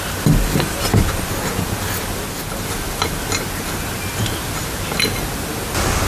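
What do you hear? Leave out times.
Light metal clicks and taps from a vintage Leytool Major egg-beater hand drill being handled and taken apart.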